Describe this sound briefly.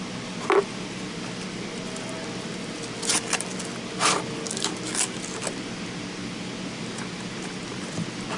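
Plastic wrap crinkling and tearing, and thin plastic nursery pots clicking and knocking as a stacked sleeve of black pots is unwrapped and a pot is pulled off. The sounds come in irregular clicks.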